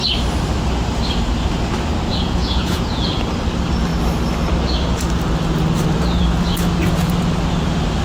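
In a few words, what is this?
bird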